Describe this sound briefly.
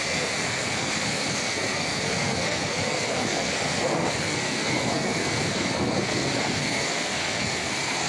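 Loud, steady rushing of the Parvati River's white-water rapids.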